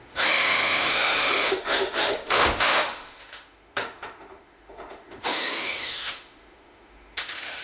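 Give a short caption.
Cordless drill driving 3-inch screws into the door's top plate.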